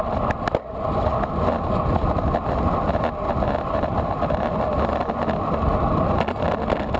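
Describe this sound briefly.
Steady rush of wind and road noise on the microphone of a camera mounted on a road bike riding at race speed.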